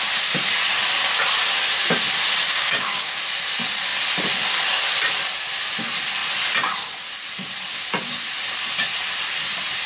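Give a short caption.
Sliced vegetables sizzling steadily in an iron wok.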